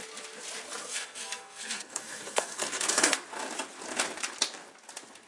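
Wrapping paper being torn and pulled off a large cardboard box, a run of ripping and crinkling with sharper tears now and then.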